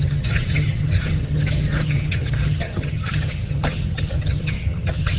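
Long-tailed macaque biting and tearing at the husk of a green coconut: irregular crisp clicks and scrapes, over a steady low rumble that swells near the end.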